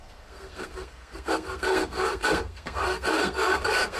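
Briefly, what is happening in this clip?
Hand saws cutting wood: repeated back-and-forth saw strokes in several long spells, with short breaks between them.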